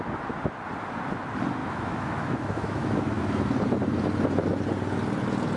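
Road traffic passing close by: a vehicle's engine hum grows louder from about one and a half seconds in, over wind on the microphone.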